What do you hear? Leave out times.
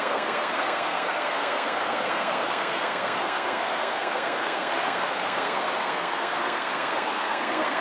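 A rocky creek rushing steadily over stones and small rapids.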